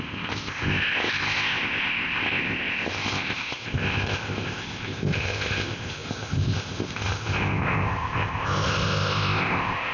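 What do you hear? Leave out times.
Ursus tractor's diesel engine working under load while pulling a disc harrow, its pitch rising and falling as engine speed changes.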